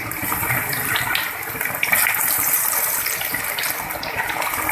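Marinated chicken pieces deep-frying in hot oil in a wok: a steady sizzle full of small crackles and pops, with one sharper pop about two seconds in.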